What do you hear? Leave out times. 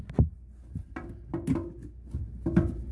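Irregular knocks, clicks and short rubbing sounds of a sink drain pipe being handled and worked back into the drain opening.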